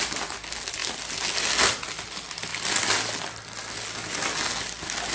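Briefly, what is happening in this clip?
Clear plastic bag crinkling and rustling as it is opened and a blister-packed figure and magazine are pulled out of it.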